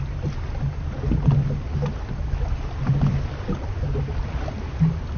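Water lapping against the hull of a small fishing boat, with a light wash of wind and scattered faint clicks and knocks.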